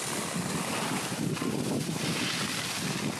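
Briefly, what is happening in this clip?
Wind rushing over a moving phone microphone, mixed with skis scraping and hissing over packed snow on a downhill run.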